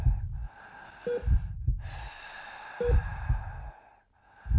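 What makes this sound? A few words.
breathing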